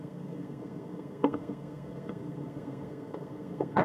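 A few light knocks and clicks from handling a compass and a Geiger counter probe on a wooden table, one about one and a half seconds in and two near the end, over a steady low hum.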